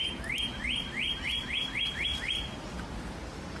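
A songbird singing a quick run of about nine upslurred whistled notes, roughly four a second. The run stops a little before three seconds in.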